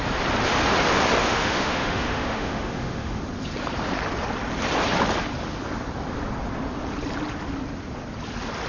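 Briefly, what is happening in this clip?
Ocean surf.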